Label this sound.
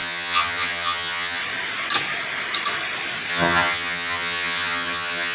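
deflection yoke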